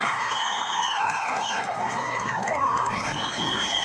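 Spectators cheering and shouting after a soccer goal, many high voices screaming and whooping at once. The sound cuts in suddenly and eases off near the end.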